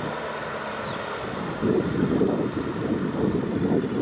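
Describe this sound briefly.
Kubota M6040SU tractor's diesel engine running steadily under load while its rear rotary tiller churns through wet paddy mud and water, with irregular splashing surges.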